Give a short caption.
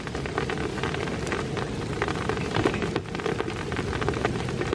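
Steady rain falling.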